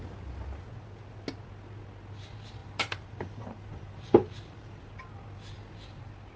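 Cooking utensils knocking against a stainless steel wok of fried noodles: a few sharp clinks, the loudest about four seconds in, over a steady low hum.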